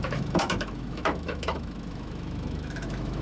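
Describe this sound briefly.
A motor running steadily at low speed while a longline is hauled aboard, with a few sharp clicks and knocks.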